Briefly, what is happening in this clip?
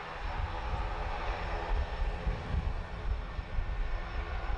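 Quest Kodiak 100 floatplane's PT6A turboprop and propeller running at low taxi power while it taxis on the water: a steady drone with a row of even propeller tones.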